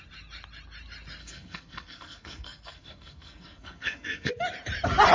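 A person laughing in quick, rapid snickers. About four and a half seconds in comes a much louder, harsh noisy burst that runs to the end.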